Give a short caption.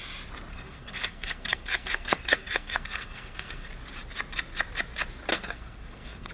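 Sandpaper rubbed back and forth on a small metal contact from a starting compressor relay, scrubbing off a dirt deposit on the contact.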